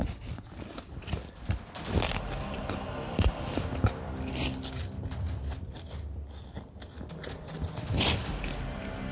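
A gloved hand scraping and pushing through loose forest soil and dry dead leaves, making rustling with a few sharper knocks and crackles. The loudest knock comes a little over three seconds in.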